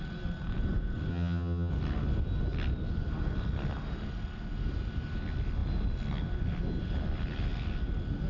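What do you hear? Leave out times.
Large-scale radio-controlled Bell 206 JetRanger model helicopter in flight, its drive and rotor giving a steady high whine.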